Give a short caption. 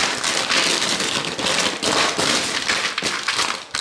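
A zip-top plastic freezer bag and the sheet lining the tray crinkle and rustle in irregular crackles as handfuls of frozen chopped celery are scooped into the bag.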